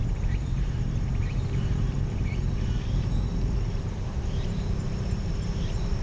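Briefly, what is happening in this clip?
Steady low outdoor rumble, like distant traffic or wind, with scattered short high chirps and a faint steady high whine above it.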